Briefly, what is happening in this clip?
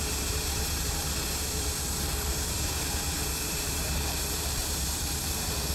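Jet aircraft engines at an airport running steadily: a whine and rumble with several held tones.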